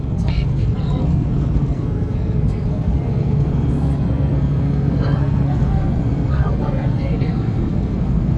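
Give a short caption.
Semi truck's diesel engine running, heard inside the cab as a low drone whose pitch shifts a few times, with a voice over it in places.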